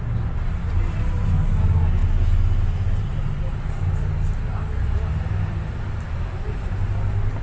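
Bus cabin noise from inside a running city bus: a steady low engine and road rumble, heavier for about a second around one and a half seconds in.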